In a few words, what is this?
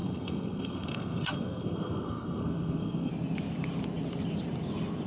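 outdoor ambience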